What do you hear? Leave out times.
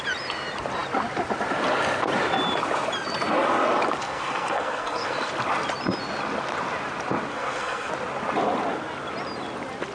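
Water lapping against an inflatable Zodiac boat, broken by a few loud, short whooshes of killer whales blowing as they surface.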